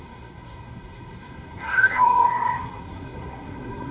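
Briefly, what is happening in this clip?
A cat meowing.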